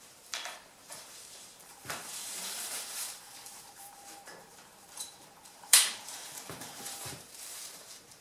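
Handling noise of a braided towline being threaded through the loop of a bike antenna at a mountain bike's head tube: rope rustling and rubbing, with scattered light knocks and one sharp click about five and a half seconds in.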